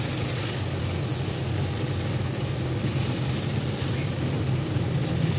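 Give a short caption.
Cauliflower and potato pieces sizzling in oil and masala in a kadhai while being stirred and turned with a wooden spatula. A steady low hum runs underneath.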